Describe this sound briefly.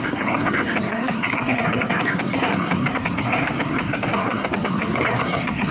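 Great crested grebes calling while mating on their nest.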